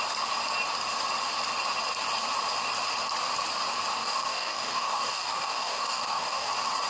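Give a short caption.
A dishwasher in its wash cycle, heard from inside the tub: a steady rush of water spraying against the racks and walls, with a few sharp ticks. The spray arms are clogged and not spinning.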